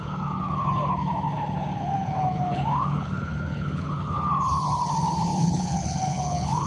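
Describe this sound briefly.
Fire truck siren wailing in a repeating cycle: a quick rise in pitch.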